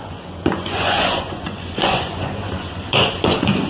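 A wooden tailor's square handled on fabric over a tabletop: faint scraping and rustling as it is shifted, then a sharp tap about three seconds in, followed by a few small ticks.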